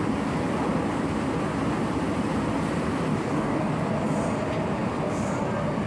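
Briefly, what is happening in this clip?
MTR M-train carriage running, heard from inside the car: a steady rumble and rush of wheels on track.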